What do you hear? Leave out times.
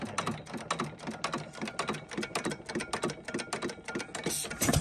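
1 1/2 HP Stover KE hit-and-miss engine running unloaded.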